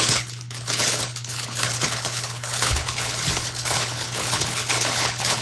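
Large clear plastic bag of bagged diamond-painting drills crinkling as it is handled and pulled open.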